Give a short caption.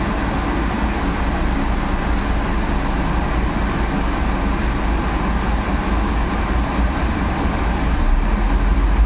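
Inside a Solaris Urbino 18 IV electric articulated bus on the move: steady road and running-gear rumble.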